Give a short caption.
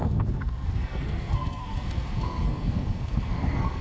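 Strong wind, about 20 mph, buffeting the microphone in a steady low rumble, with shallow surf washing around.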